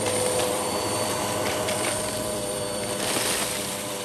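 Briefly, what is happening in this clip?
MOOSOO U1400-PLUS upright vacuum cleaner running steadily with a whining motor hum as its power brush head is pushed over carpet, sucking up spilled Cheerios.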